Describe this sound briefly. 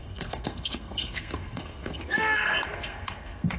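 Tennis rallies: a ball struck hard by racket strings and bouncing on the court, giving sharp pops at irregular intervals.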